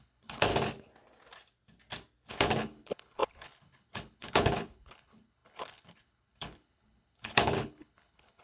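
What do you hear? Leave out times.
Plastic Lego pieces of a built set clicking and clacking as the model is handled and its moving parts are worked.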